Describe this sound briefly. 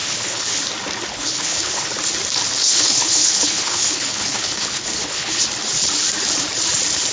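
Sika deer tongue and loin sizzling on a fire-heated stone, with scattered crackles from the wood fire beneath, over the steady rush of a stream.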